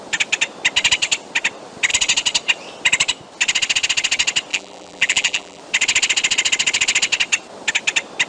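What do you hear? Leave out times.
Red-headed woodpecker calling.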